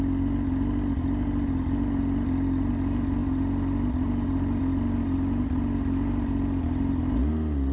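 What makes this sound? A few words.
motorcycle exhaust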